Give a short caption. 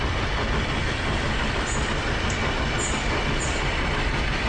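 Steam locomotive approaching along the track, its running noise growing steadily louder as it nears.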